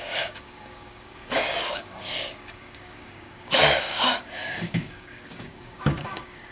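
A boy huffing and breathing hard with effort while curling a barbell: a handful of short, forceful puffs of breath a second or so apart, the strongest about three and a half seconds in.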